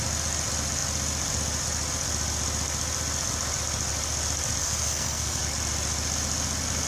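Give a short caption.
Norwood LumberMate LM29 portable bandsaw mill's engine idling steadily, with a couple of faint knocks.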